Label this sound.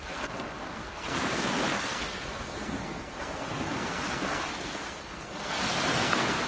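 ocean waves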